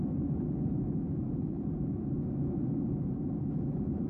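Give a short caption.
Steady cabin roar of a Boeing 737-800 at cruise altitude, heard inside the cabin: a low, even rumble of engine and airflow noise that does not change.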